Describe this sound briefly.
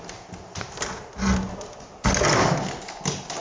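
Scattered footsteps and taps of people moving through a room.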